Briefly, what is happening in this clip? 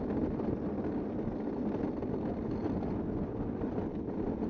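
Unpowered gravity kart rolling downhill on an asphalt track: a steady rumble of the wheels on the road and rattling of the kart, mixed with wind on the microphone.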